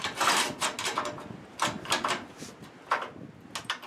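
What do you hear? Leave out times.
Repeated, irregular metal clanks and knocks as a pipe wrench grips and works a partly cut strip of steel to break it off a hay baler rail.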